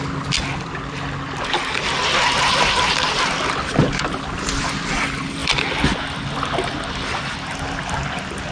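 Electric trolling motor humming steadily on a small aluminum boat, with river current rushing past. Three sharp clicks or knocks stand out, the loudest about five and a half seconds in.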